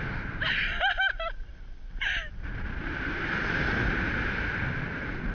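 A woman's voice on a rope swing: a quick run of short, high-pitched cries about half a second in and one more brief cry a little later. Steady wind rushes over the microphone as she swings.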